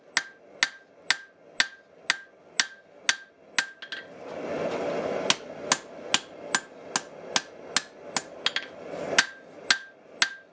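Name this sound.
hammer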